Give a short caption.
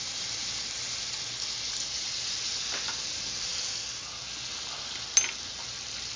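Beef, pepper and carrot strips frying in a miniature copper wok.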